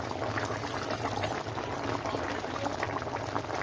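Thick coconut curry sauce bubbling in a pan at a simmer, a steady crackle of small pops over a low hum.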